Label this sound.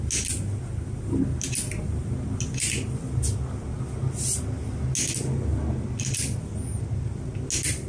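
battery terminal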